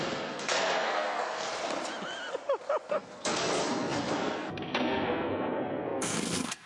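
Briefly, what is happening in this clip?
Skateboard noise on a concrete floor: board clatter and wheels rolling.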